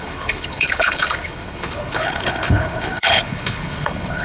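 Chili dipping sauce pouring from a wooden mortar into a small ceramic bowl: soft drips and trickling with a few light clicks, a little louder about a second in, past the middle and near the end.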